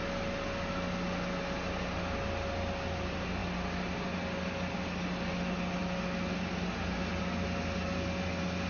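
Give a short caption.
Engine room machinery on a cruise ship running steadily: electric pumps and centrifugal fuel separators. A loud, constant hum with a steady mid-pitched tone held over it.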